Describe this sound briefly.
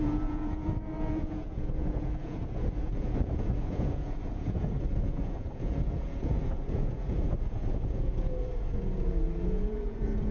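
Porsche 981 Cayman's 2.7-litre flat-six, fitted with an IPD intake plenum and a Soul Performance cat-back exhaust, running hard on track as heard from inside the cabin.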